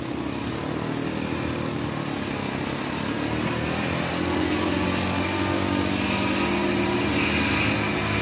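A vehicle engine running steadily, growing gradually louder.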